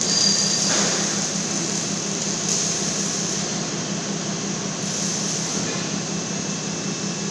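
Automatic gantry submerged-arc welding machine working: a steady low hum under a hiss, with the hiss surging briefly four or five times.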